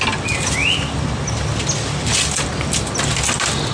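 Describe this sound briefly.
Irregular sharp crackles and snaps of dry bamboo leaves and twigs, a few much louder than the rest.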